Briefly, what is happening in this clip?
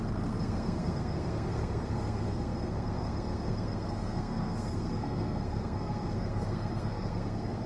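Double-decker bus's diesel engine idling while the bus stands still, heard from inside the upper deck as a steady rumble with a thin, steady high whine over it.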